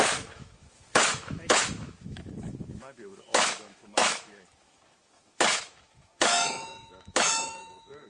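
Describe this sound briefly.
Semi-automatic pistol shots fired in quick strings, more than twenty in all, with short pauses between strings.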